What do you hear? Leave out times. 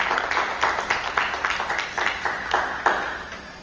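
Audience applauding.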